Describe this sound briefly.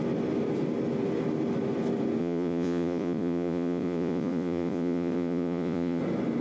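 Jet airliner cabin noise during the climb after takeoff: the turbofan engines running steadily under a rushing hum, with two steady low tones, heard from inside the cabin beside the wing.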